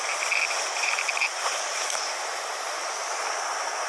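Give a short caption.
Steady hiss of a small mountain stream rushing over a low rocky cascade.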